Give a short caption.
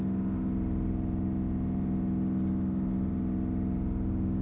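Fishing boat machinery: a low rumble with small clicks and clatters.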